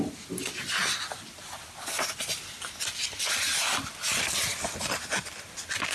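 Sheets of drawing paper rustling and sliding over one another as they are handled, a faint series of scrapes and soft taps that is busiest about four seconds in and again near the end.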